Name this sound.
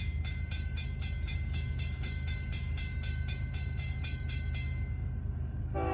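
train horn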